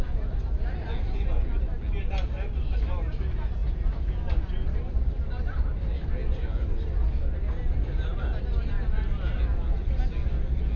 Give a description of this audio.
the ustica aliscafo ferryboat is leaving to the island of lipari